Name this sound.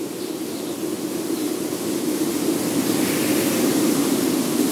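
wind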